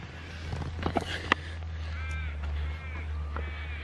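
Steady wind and road rumble on a handheld camera during a bike ride, with a few knocks of the camera being handled about a second in. In the second half come three short, arching, caw-like bird calls, evenly spaced.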